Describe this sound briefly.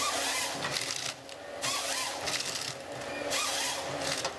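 Ponsse forestry harvester working: the engine and hydraulics run steadily while the harvester head feeds a stem through its rollers and delimbing knives, with repeated short bursts of the chain saw cutting and branches cracking off.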